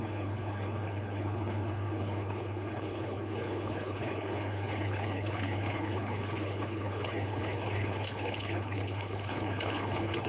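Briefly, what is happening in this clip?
Electric meat grinder running with a steady low hum, its auger grinding a frozen ice cream bar on a wooden stick fed into the hopper.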